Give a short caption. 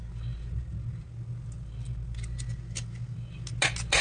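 Kitchen knife scraping meat off a chicken wing bone, giving many faint sharp clicks as the blade catches on the bone.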